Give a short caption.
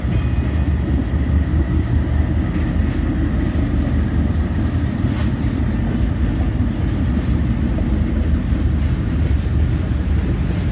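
The Capital Connection, a diesel-hauled passenger train, moving along the platform with a steady low rumble of engine and wheels.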